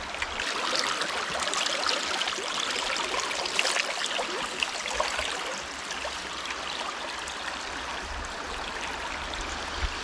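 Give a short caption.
Shallow river water running steadily over a stony riffle.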